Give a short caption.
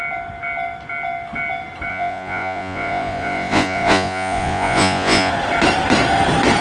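JR E231-series commuter train running through the station, wheels clattering over the rail joints.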